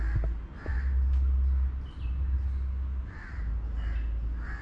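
Crows cawing, about four separate caws spaced through a few seconds, over a steady low rumble.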